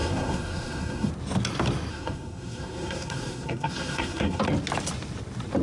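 Gloved hands pushing a small rubber air hose onto the throttle body and handling plastic sensor connectors: light rubbing and scattered sharp clicks, the loudest a pair of clicks a little past the middle. The engine is not running.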